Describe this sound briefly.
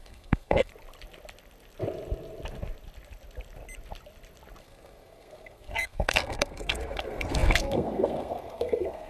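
Water sloshing and gurgling around a GoPro camera in its underwater housing, heard muffled.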